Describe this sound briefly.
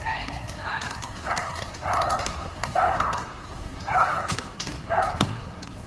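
Shod cavalry horses' hooves clopping on the paving as the horses walk.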